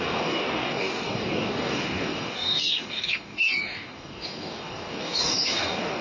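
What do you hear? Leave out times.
Ocean surf and rushing water, a steady wash of noise.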